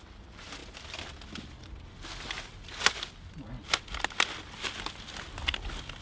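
Dry leaf litter and twigs crackling and crunching as someone moves and crouches in them, with a run of sharp snaps in the second half, the loudest just past the middle.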